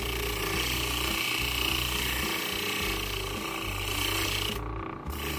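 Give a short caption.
A kitchen knife blade ground against a grinding wheel driven by a salvaged washing-machine motor.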